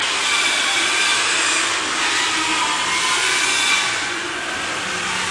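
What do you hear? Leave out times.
Many penned pigs squealing at once at feeding time, a loud, continuous din of overlapping high, wavering cries.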